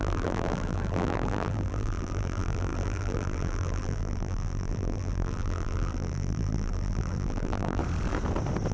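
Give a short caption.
Wind buffeting the microphone of a camera on a moving motorcycle, a loud steady rumble, with the motorcycle's engine running underneath. A few brief louder surges come through along the way.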